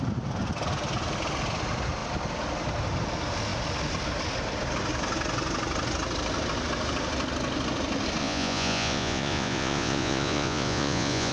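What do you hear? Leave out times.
ČSD class T478.1 'Bardotka' diesel-electric locomotive pulling away under load and passing close, its diesel engine running hard. A thin whine rises slowly in pitch as the train gathers speed, and the coaches roll by behind it.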